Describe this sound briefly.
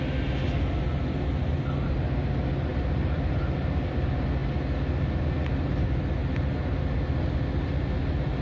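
Metra bilevel commuter train rolling along the platform: a steady rumble with a low drone.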